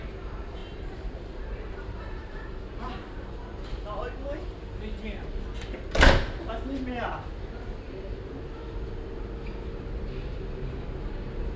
hannover, hbf, gleis 12 ansage
auf den gleisen am frühen abend, eine zugansage
soundmap nrw:
social ambiences, topographic field recordings